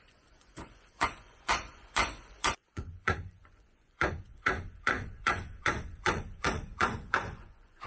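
A hand tool striking wood over and over, about two hard blows a second, with a short break around three and a half seconds in.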